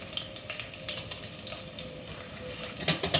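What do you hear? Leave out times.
Hot oil sizzling and crackling in a kadai as mustard seeds, ginger, garlic, curry leaves and dried red chillies fry, while a wooden spatula stirs and scrapes through them.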